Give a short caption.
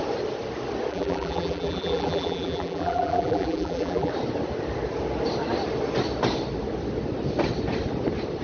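Train running on the rail line, heard from on board: a steady rumble of wheels on track.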